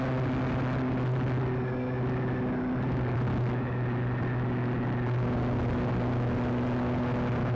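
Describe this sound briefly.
Motor and propeller of a large foam RC plane, heard from the plane's onboard camera: a loud steady hum that steps up and down in pitch with the throttle, mixed with wind rush.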